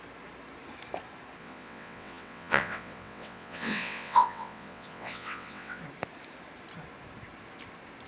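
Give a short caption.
Scattered light clicks and small knocks of things being handled.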